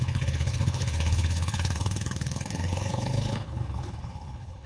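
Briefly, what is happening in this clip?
Royal Enfield Classic 350 single-cylinder engine pulling away under throttle through a 2-in-1 adjustable silencer set to its low 'Indori-type' filtered sound.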